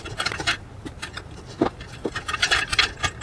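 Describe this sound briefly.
Spokes and spoke nipples of a Sur Ron electric dirt bike's rear wheel being handled and turned by hand, making irregular light ticks and clicks with a little scratching. Loose spokes are being snugged up to a base tension.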